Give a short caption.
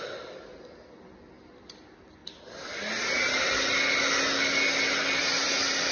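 Handheld hair dryer blowing.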